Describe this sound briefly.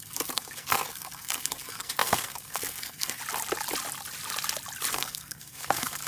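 Moulded lump of charcoal ash crumbling in the hands into a tub of water: gritty crunching and crackling, with trickling and splashing as the pieces drop into the water.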